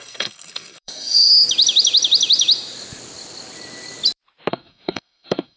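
Water trickling for about a second, then a bird chirps a quick run of about eight high notes that rise and fall. Near the end come several short, separate sharp bursts.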